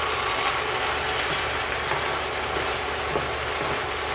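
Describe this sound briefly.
Cabbage, carrots and bell pepper sizzling in an oiled frying pan while a wooden spatula stirs and turns them: a steady hiss with a few sharp ticks scattered through it.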